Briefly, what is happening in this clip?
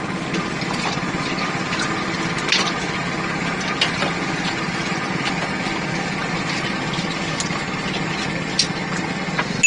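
An engine running steadily in the background, a low even hum, with a few faint ticks.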